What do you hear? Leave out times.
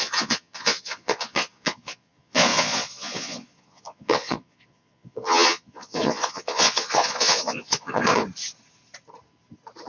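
Cardboard trading-card box being handled and opened: irregular scraping and rustling of the lid, flaps and inner tray, in short bursts with brief pauses.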